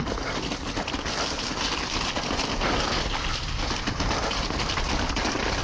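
Downhill mountain bike ridden fast down a muddy trail: the tyres run through the mud while the bike rattles and clatters over the bumps, with wind rumbling on the microphone.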